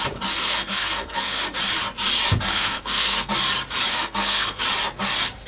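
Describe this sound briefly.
Hand sanding of an obeche-veneered model glider wingtip with sandpaper on a dense foam pad.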